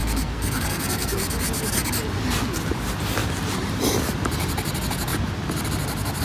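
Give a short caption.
Soft charcoal pencil scratching across paper in quick drawing strokes.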